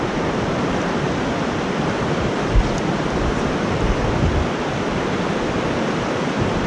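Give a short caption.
Steady rush of a shallow, rocky mountain trout stream flowing over riffles.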